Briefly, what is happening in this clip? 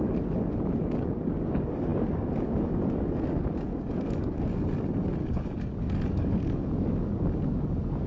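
Car driving on a gravel road, heard from a camera mounted outside on the bonnet: a steady low rumble of wind buffeting the microphone over tyre and engine noise.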